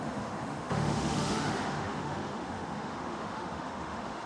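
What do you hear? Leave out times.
Outdoor ambient noise while walking on a road.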